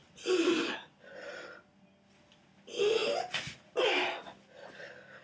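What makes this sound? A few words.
human breathing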